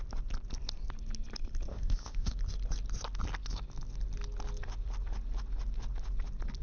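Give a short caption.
Rabbit chewing cherries close up at a microphone: a rapid, continuous stream of small crunching clicks.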